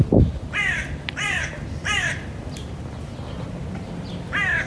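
A crow cawing four times: three caws close together in the first couple of seconds, then one more near the end. A low thump near the start is the loudest sound.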